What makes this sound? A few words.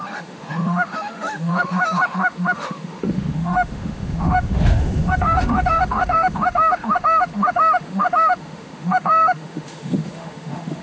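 goose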